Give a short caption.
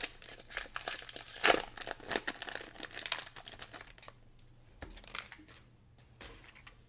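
Foil Topps baseball card pack wrappers crinkling and being torn open by hand, in irregular bursts of rustling with short pauses.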